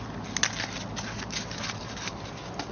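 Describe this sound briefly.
Hand pruning shears snipping the roots off cured garlic bulbs, a few sharp snips, between stretches of crackly rustling as the dry, papery outer skins are rubbed and peeled off.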